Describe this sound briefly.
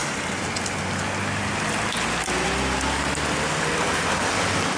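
Road traffic: cars driving past with engines running and tyre noise, slowly growing louder.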